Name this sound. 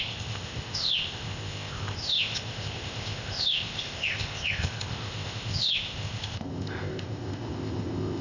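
animal call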